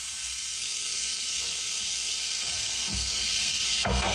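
Instant Pot's pressure-release valve hissing steadily as steam vents during a quick pressure release after cooking. A brief thump about four seconds in.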